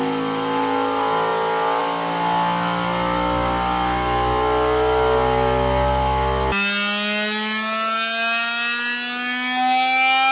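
Flashforge Adventurer 5M Pro 3D printer running its vibration-compensation (input shaping) calibration: the stepper motors shake the print head through a sweep of frequencies, giving a buzzing tone that glides in pitch. About six and a half seconds in it cuts abruptly to a second sweep that rises steadily.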